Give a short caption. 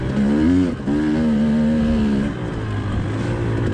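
Two-stroke engine of a 2019 Husqvarna TE 300i enduro bike under way on a trail, heard from the handlebars.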